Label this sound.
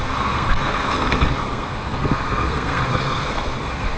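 waves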